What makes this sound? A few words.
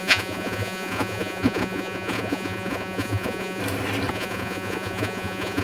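spoon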